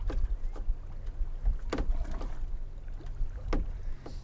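Wind buffeting the microphone in a small drifting boat: a heavy, uneven low rumble. Three brief, sharper noises come about a second and a half apart.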